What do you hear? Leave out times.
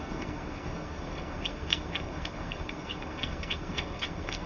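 Small precision screwdriver ticking and scraping on the screws of a 2.5-inch hard drive's plastic mounting bracket as the screws are turned.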